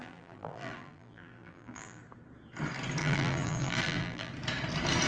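A few faint clicks, then from about two and a half seconds in louder scraping and clattering of metal workshop equipment being moved about, swelling twice.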